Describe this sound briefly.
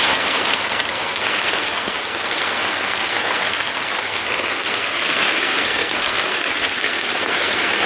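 Dry leaves rustling and crunching as a deer carcass is winched across the forest floor. The sound rises and falls in waves.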